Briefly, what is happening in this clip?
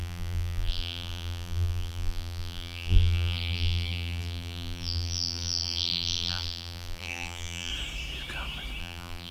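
Songbirds singing, repeated runs of high notes stepping downward, over a steady low rumble.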